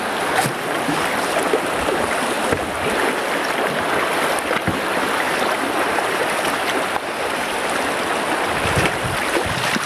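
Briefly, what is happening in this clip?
Steady rushing of a shallow river rapid around an inflatable boat, with scattered low bumps underneath.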